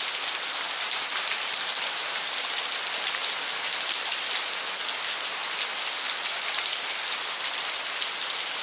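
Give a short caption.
Steady rain: an even hiss thick with the ticks of individual drops.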